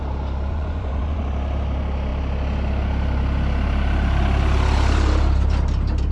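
A large vehicle's engine running with a steady low rumble, growing louder about four and a half seconds in and then easing.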